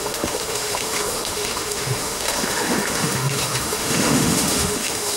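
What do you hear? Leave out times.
African bush elephant drinking: faint trickling and dripping of water as it squirts trunkfuls into its mouth, with one brief louder rush of water late on.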